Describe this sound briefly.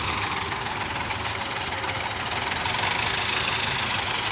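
Diesel engines of Belarus 510 tractors running steadily.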